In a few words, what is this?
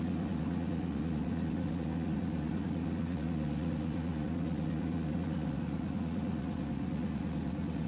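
car engine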